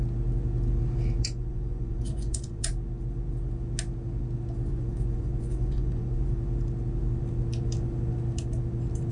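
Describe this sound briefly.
Light clicks and ticks of small plastic parts and screws being handled as an LED panel board is fitted to a 3D-printed rover frame, coming in two scattered clusters, over a steady low hum.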